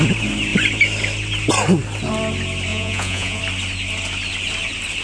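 A large flock of 14-day-old broiler chicks cheeping together, a dense, steady, high-pitched chorus.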